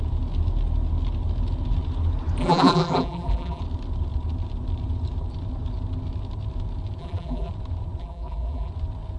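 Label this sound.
car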